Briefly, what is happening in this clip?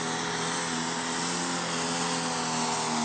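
Limited Super Stock pulling tractor's turbocharged diesel engine running flat out under load as it drags the weight-transfer sled down the track, a loud steady drone.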